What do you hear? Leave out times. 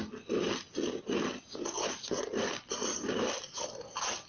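Chewing a mouthful of ice frozen from packed shavings with no water added.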